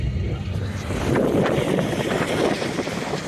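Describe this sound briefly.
John Deere S680 combine harvester running while harvesting corn, with a tractor and grain cart working alongside.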